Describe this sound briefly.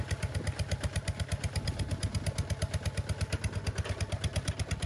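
Kubota RT140 single-cylinder diesel engine running steadily with an even, rapid chug.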